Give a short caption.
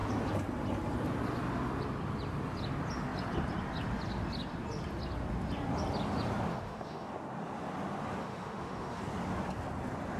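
Outdoor street ambience: a steady noise of traffic with small birds chirping repeatedly.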